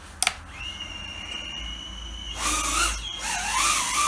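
Mobula 8 micro FPV drone's small brushless motors: a click, then a steady high whine as the motors spin at idle. About two and a half seconds in they throttle up and the drone takes off, with a louder whine that wavers in pitch.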